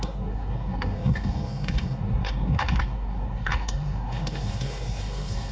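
Computer keyboard keystrokes and mouse clicks, scattered irregular single clicks, the strongest about two and a half seconds in, over a steady low hum.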